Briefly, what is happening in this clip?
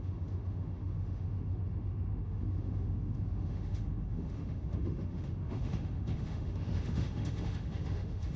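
Inside a moving city bus: steady low rumble of the engine and tyres on the road.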